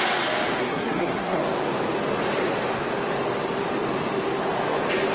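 Steady din of automated factory machinery in a robot assembly cell, with a short hiss about a quarter of half a second in.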